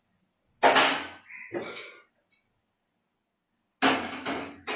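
Metal cookware clanking: a steel spatula knocking and scraping in a steel wok and the pressure cooker being handled, in four short clanks that each ring briefly.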